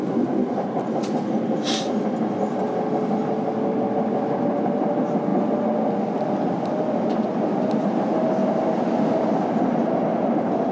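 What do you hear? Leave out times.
Electric commuter train heard from inside the car as it pulls away and gathers speed: the traction motors' whine rises in pitch.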